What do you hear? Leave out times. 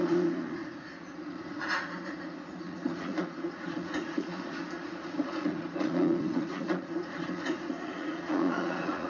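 Soundtrack of a TV drama heard through a television's speaker.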